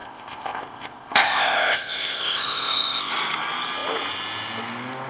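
Two brushless-motor electric RC cars launching off the drag start line about one and a half seconds in: a sudden loud high-pitched whine of motors and gears with tyre noise, rising in pitch as they accelerate, then fading as they race away.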